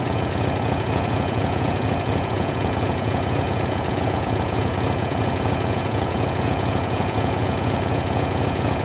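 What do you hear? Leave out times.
A vehicle engine running steadily.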